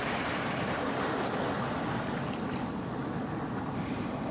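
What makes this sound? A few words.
waves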